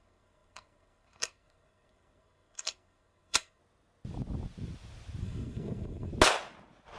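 A few short, sharp clicks, then wind buffeting the microphone and a single loud pistol shot from a CZ 82 in 9x18 Makarov about six seconds in.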